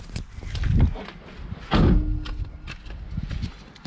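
Knocks and shuffling from moving about inside a stripped car cabin, with one sharp, loud knock against the car body about two seconds in that rings briefly, then a few lighter knocks.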